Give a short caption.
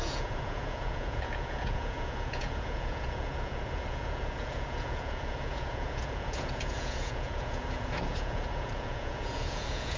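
Heavy diesel truck engine idling steadily, with a few light clicks and knocks.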